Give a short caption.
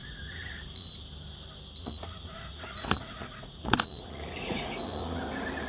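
Induction cooker beeping its fault alarm.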